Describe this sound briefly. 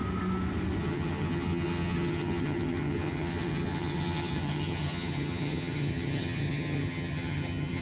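Freight train led by a Norfolk Southern diesel locomotive passing a grade crossing.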